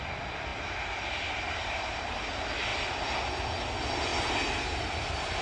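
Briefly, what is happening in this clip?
Jet engines of a Boeing 767-300F freighter running as it rolls along the runway past the listener.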